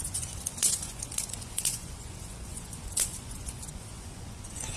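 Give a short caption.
Small twig fire crackling in a metal twig stove: scattered, irregular sharp pops and snaps, some much louder than others, as sticks burn and more are added.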